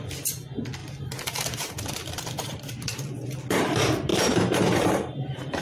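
Hands handling a cardboard spice box and its packet: a few light clicks, then about a second and a half of rustling and knocking a little after the middle, over a steady low hum.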